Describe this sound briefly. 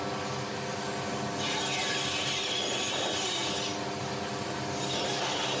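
Compressed-air spray gun with a gravity-feed cup spraying finish onto a wooden tabletop.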